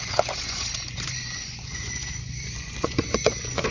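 Light clicks and clinks of metal sockets and bits being handled in a plastic cordless-drill case: a couple about a second in and a quick cluster near the end, over a steady high-pitched background drone.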